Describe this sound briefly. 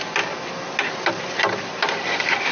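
Nylon chest-mount harness being handled: straps rustling and rubbing.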